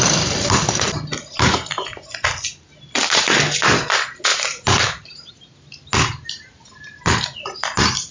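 Basketball bouncing on asphalt: a series of separate thuds, with a quick cluster of bounces around three and a half seconds in and single bounces about a second apart near the end.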